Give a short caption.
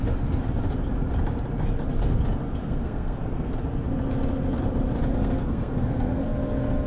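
Scania DC9 five-cylinder diesel engine of a Scania K280UD bus working hard at full throttle on an uphill climb, heard from inside the passenger cabin as a loud, steady drone.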